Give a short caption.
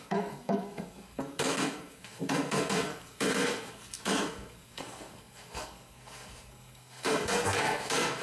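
Hand tools at work on a seized body mount bolt under a car: clusters of sharp metallic clicks and knocks at an irregular pace.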